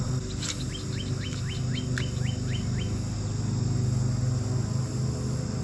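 A bird calling a quick run of about nine short notes, each sliding down in pitch, about four a second, over a steady low hum.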